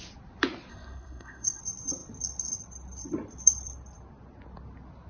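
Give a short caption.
A small bell jingling in short repeated bursts while a cat bats at a wand toy, with a few sharp knocks of paws and toy in between.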